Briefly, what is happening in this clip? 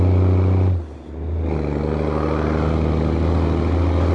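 Western Star heavy truck's diesel engine running under load.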